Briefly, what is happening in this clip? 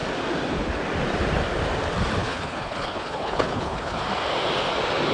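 Ocean swell surging and washing over a rocky shoreline, with wind rumbling on the microphone.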